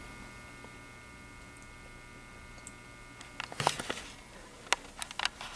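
Magnetic ballast of an Allied T12 rapid-start fluorescent fixture humming faintly and steadily, a low hum with a thin higher buzz above it. From about halfway through, a scatter of light clicks and knocks.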